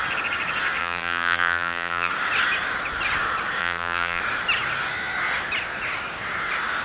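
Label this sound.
animal call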